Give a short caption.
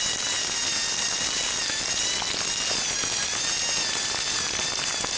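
Road and engine noise inside a moving car, played back sped up: a crackling hiss with several high whining tones that waver up and down in pitch together, and a few sharp ticks.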